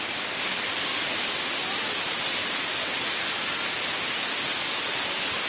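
Steady rushing of water pouring from a large outlet pipe and cascading down a concrete weir.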